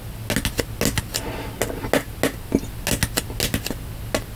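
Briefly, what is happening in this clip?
Fingernails tapping on a clear plastic bottle.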